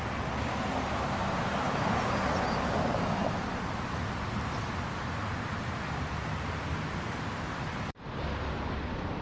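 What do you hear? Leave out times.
Road traffic: cars passing along a street.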